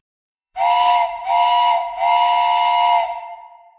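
A steam whistle blows three blasts with a rush of steam: two short ones, then a longer one. Two notes sound together in each blast and fade out after the last.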